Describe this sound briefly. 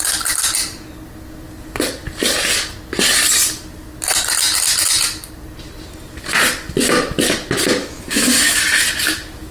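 Metal squeeze-handle cookie scoop scraping biscuit dough from a mixing bowl and clicking as its lever releases the dough onto the casserole. The clicks and scrapes come in several separate bursts.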